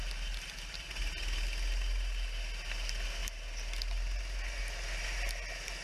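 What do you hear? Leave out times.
Racing kart engine heard from on board, rising and falling as the throttle is opened and eased through the corners, with wind buffeting the camera microphone.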